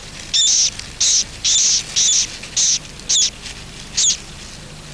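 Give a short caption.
Sedge warbler calling.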